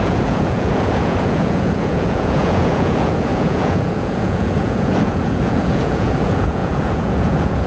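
Heavy storm surf breaking on a beach, with wind buffeting the microphone in a dense, steady rumble. Near the end it cuts off abruptly, leaving a faint steady hum and a thin high whine.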